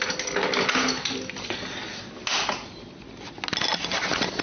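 Clicks and clatter of a stopped stand mixer being handled: its head tilted up and the dough hook knocking against the steel bowl, in several short clusters.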